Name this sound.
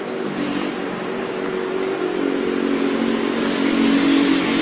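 vehicle engine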